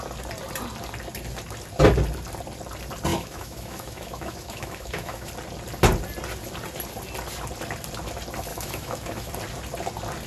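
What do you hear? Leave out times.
Flour-and-onion gravy simmering in skillets on an electric stove: a soft, steady bubbling.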